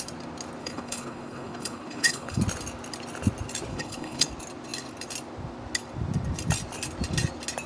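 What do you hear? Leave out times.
Loose spokes clinking and rattling against each other and the wheel hub as they are swung into position during wheel lacing. There are many irregular light clinks.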